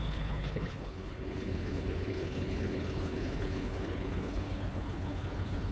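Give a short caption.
Heavy diesel engines of a Kenworth tandem dump truck and the asphalt paver running steadily as the raised box unloads asphalt into the paver, with a few sharp clicks from the camera gimbal.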